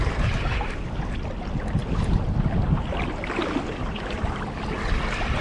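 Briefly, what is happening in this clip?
Steady rush of river current with wind buffeting the microphone.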